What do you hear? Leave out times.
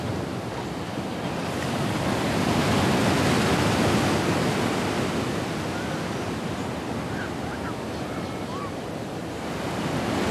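Ocean waves washing in and drawing back.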